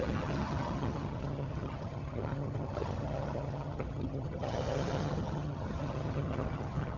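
Wind on the microphone and sea water sloshing around a small boat as a humpback whale swims at the surface alongside, churning whitewater. A rush of noise rises and fades about four and a half seconds in.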